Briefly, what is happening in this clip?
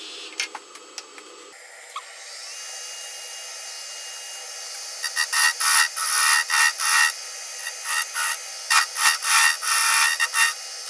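A turning tool cutting a spinning segmented wood vase blank on a lathe.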